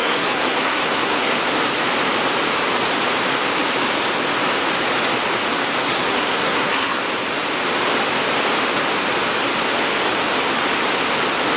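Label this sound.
rain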